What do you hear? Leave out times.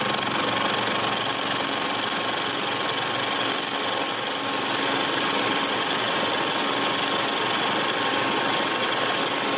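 Fritz Werner milling machine running an end mill through steel in one continuous cut: a loud, even cutting noise with a steady high tone over it.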